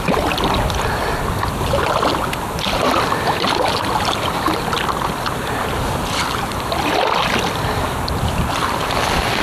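Inflatable stand-up paddleboard on a river: water lapping and small splashes and drips around the paddle and board, with a low rumble of wind on the microphone. A louder swishing splash comes about six and a half seconds in.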